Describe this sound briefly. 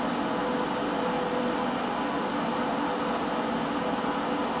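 Bench vise being cranked to press a rusted-solid pin out of a ball joint.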